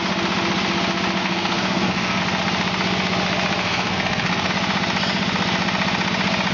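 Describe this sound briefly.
Single-cylinder diesel engine driving a hammer mill that is grinding wood chips, both running steadily. The engine's fast, even beat and low hum sit under a dense rushing noise from the mill and its blower.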